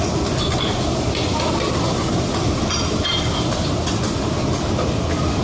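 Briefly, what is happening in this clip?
Bean sprouts sizzling on a steel teppanyaki griddle while metal spatulas stir and toss them, with scattered clicks and scrapes of the spatulas against the hot plate.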